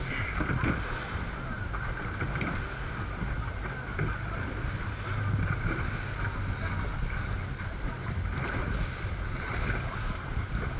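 Twin Yamaha 350 hp four-stroke V8 outboards of a rigid inflatable boat running steadily below full throttle, a low rumble under a steady rush of wind on the microphone and water along the hull.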